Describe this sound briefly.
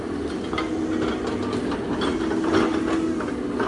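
CAT 320D excavator's six-cylinder diesel engine running steadily under load as it digs, with irregular knocks and clanks from the bucket, linkage and tracks working through soil, stumps and logs.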